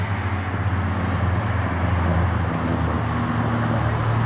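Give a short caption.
Boeing 787 jet airliner on final approach.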